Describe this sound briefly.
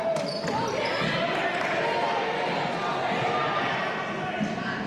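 Basketball being dribbled on a hardwood gym floor during play, under a steady din of spectators' and players' voices and shouts, echoing in a large gymnasium.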